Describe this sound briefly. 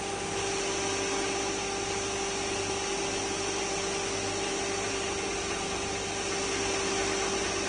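Stainless-steel coriander grinding machine (spice pulverizer) running steadily on its electric motor: a constant mechanical hum with a steady whine on top.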